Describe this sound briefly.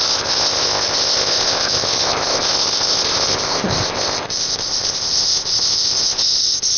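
A male two-spotted singing cicada, Auritibicen bihamatus, singing: a loud, high buzzing drone made by its tymbals.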